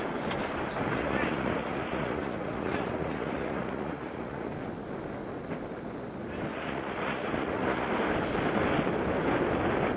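Wind rushing over the action camera's microphone in flight under a tandem paraglider, a steady noise that grows louder in the last few seconds.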